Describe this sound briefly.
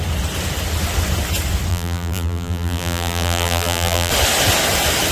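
Sea waves washing.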